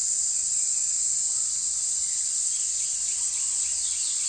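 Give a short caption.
Steady, high-pitched drone of insects calling without a break, with a low rumble underneath.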